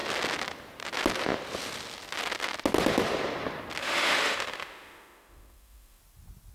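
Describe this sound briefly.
Broekhoff 'Crown Executive' consumer fireworks battery firing.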